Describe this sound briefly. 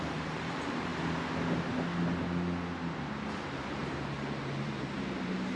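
Steady rumble of passing vehicles.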